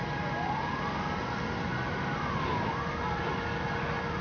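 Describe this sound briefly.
Fire engine sirens wailing, several at once, each slowly rising and falling in pitch and overlapping out of step, over a steady high held tone.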